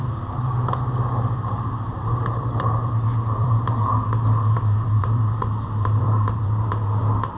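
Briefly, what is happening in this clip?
A steady low mechanical hum whose pitch shifts slightly now and then.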